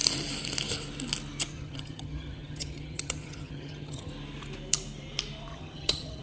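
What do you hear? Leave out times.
Eating a steamed giant freshwater prawn.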